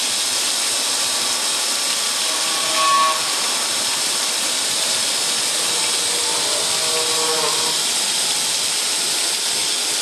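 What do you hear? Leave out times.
Robot-mounted milling spindle cutting marble under a water coolant spray.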